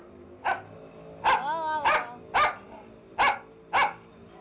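Small tan dog barking sharply in agitation, about seven barks at uneven intervals, with a longer wavering cry near the middle.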